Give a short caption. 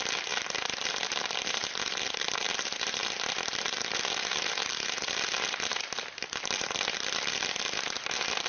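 Brightstar firework fountain spraying sparks with dense, continuous crackling over a steady hiss.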